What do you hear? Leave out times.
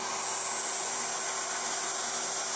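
CNC router spindle running at high speed.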